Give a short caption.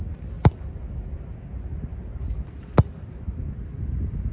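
Footballs struck hard with the foot on artificial turf.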